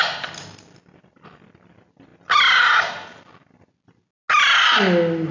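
Hand-fed parakeet chicks screeching three times, harsh and loud, the last call sliding down into a lower note: begging calls for more food.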